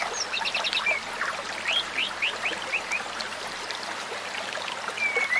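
Shallow stream running over rocks, with bird calls above it: a quick series of short rising chirps in the first half and a twittering call near the end.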